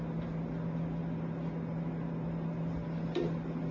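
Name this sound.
plastic bowl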